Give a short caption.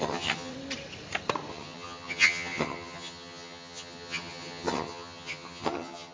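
Tennis rally on a hard court.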